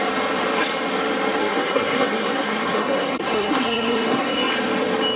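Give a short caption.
CHANG-I CI-VCB4-IVS veneer core builder running: a steady mechanical hum with a constant tone, and clicks and knocks from the mechanism.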